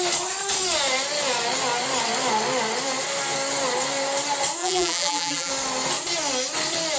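Hand-held stick blender running in a plastic jug, blending cottage cheese, flaxseed oil, seeds and fruit. Its motor whine keeps rising and falling in pitch as the blade meets the thick mix.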